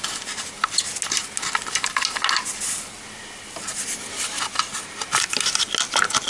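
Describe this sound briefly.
Ratchet wrench clicking in quick back-and-forth strokes as it unscrews a bolt on the Honda Civic D17A engine's inner timing belt cover.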